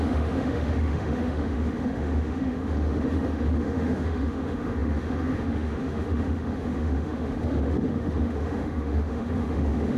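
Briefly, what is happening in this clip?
Steady rumble of wind over the microphone and road-bike tyres rolling on asphalt, heard from a handlebar-mounted camera while riding.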